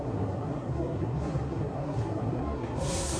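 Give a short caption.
Kawasaki R62 subway car (Bombardier Groupswitch propulsion, GE 1257E1 traction motors) running: a steady rumble of wheels on rail.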